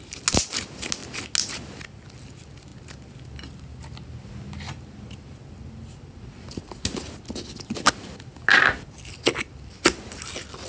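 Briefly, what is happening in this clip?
Glossy slime being handled and squeezed out of plastic shell-shaped containers: scattered small plastic clicks and sticky slime crackles.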